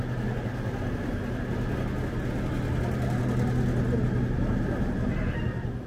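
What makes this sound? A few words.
machinery hum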